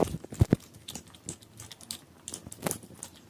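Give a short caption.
Two just-weaned puppies eating soft, pasty dog food from a plastic bowl: faint, quick chewing and smacking clicks.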